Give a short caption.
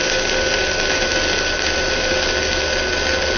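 Stick-welding arc from a NANYA mini inverter welder, burning a 2.5 mm electrode at a little over 160 amps in one continuous bead: a steady sizzling crackle with small pops scattered through it. A steady high tone runs alongside.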